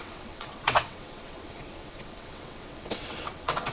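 Typing on a computer keyboard: a few scattered keystrokes in the first second, then a quick run of keystrokes near the end.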